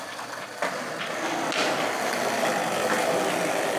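Skateboard wheels rolling steadily on a smooth indoor floor, with two sharp clicks from the board in the first two seconds.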